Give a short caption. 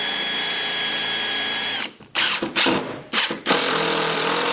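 Cordless drill driving countersunk screws up into wood.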